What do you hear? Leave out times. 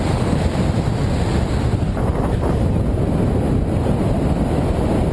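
Airflow buffeting the microphone of a camera riding on a paraglider in flight: a steady loud rushing, swelling briefly several times.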